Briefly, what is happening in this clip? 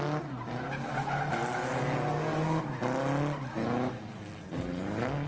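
Small pickup truck engines revving hard through a tight slalom, pitch climbing and dropping again and again as the throttle is worked, with tyres squealing on the tarmac.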